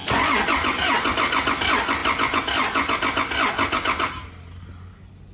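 Starter motor cranking a car engine that does not fire, because the ignition coil is unplugged for a compression test. It turns over for about four seconds with a fast, even pulse of compression strokes, then stops. The cylinder under test, number 2, reads a healthy 150 psi.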